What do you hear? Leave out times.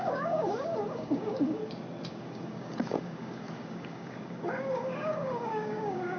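A kitten growling over its food as it eats.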